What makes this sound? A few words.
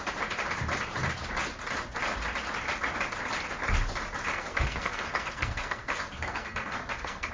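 applause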